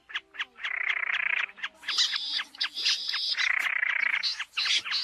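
A recording of snipe calls played as a trapping lure: rapid dry ticking, with repeated harsh, rasping calls about a second long. A faint low tone is held beneath.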